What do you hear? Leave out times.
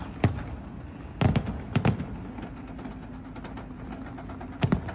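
New Year fireworks going off: about seven sharp bangs at uneven intervals, some in quick pairs, over a steady low hum.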